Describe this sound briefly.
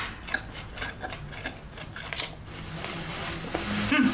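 Close-up chewing of a carne asada taco on a soft corn tortilla: wet, irregular mouth clicks and smacks, with a few short closed-mouth hums of enjoyment.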